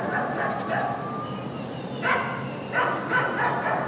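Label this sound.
animal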